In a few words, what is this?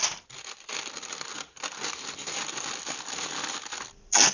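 masking tape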